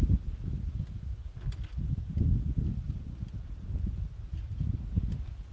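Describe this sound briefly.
Wind buffeting the microphone in uneven gusts, with scattered faint clicks of steel wire and pliers as a wire spiral is bent by hand.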